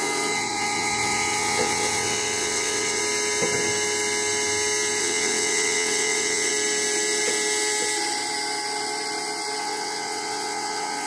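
Roland MDX-15 desktop milling machine's spindle motor running with a steady high-pitched whine while the spindle head feeds down. It starts abruptly, gets a little quieter partway through and cuts off near the end.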